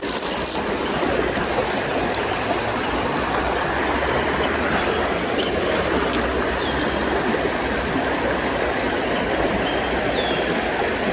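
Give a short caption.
High, muddy creek water flowing in a steady rush.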